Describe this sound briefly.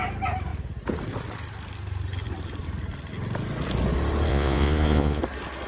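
Heavy wind and handling rumble on the microphone while the person filming runs.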